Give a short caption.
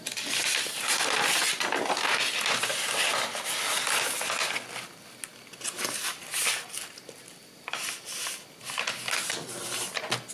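Kraft paper being folded and creased by hand, rustling in irregular bursts with sharp clicks and short quiet pauses between.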